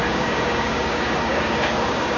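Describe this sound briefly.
INKA K3 economy passenger coach rolling slowly along factory yard rails, a steady rumbling noise with a faint constant machine hum.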